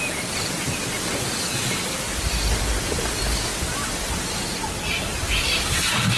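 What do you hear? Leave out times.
Bush ambience.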